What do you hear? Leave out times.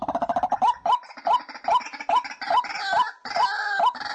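White-breasted waterhen calls.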